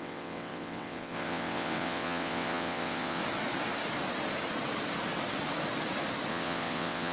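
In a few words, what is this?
waterfall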